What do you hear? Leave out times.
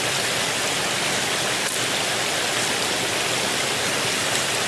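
Steady rushing of running water, an even, unbroken wash of sound.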